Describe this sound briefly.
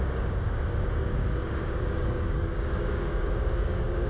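Electric scooter in motion: a steady whine from its electric motor that drifts up and down in pitch with speed, over heavy wind rumble on the microphone.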